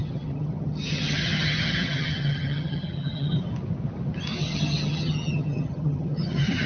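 A person breathing slowly and faintly: one long breath starting about half a second in and lasting some three seconds, and another starting near the end.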